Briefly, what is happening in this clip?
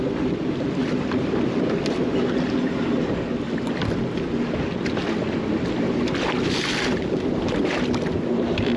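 Wind and small waves lapping and slapping against the hull of a bass boat, with wind buffeting the microphone and a steady low hum underneath.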